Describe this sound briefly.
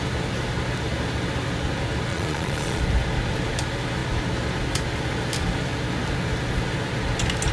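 Steady low hum from a running room appliance.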